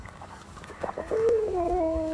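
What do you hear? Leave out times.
Domestic goose calling: a fast run of about ten short cackling calls.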